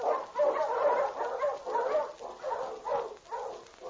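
Sled dogs barking, many short barks overlapping one another, thinning out near the end.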